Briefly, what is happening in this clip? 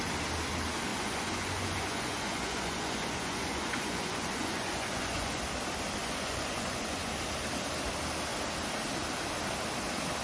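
Steady rush of flowing spring water, a constant even hiss of a stream or channel.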